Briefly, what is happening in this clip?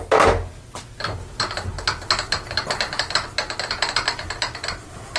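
Steel workholding on a milling machine being handled.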